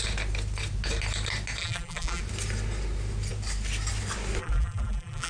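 Light clicks, taps and scrapes of hands working a steel threaded rod with its nut and washer, a wooden block and a 3D-printed plastic mold: a run of quick clicks in the first two seconds and a sharper click about five and a half seconds in.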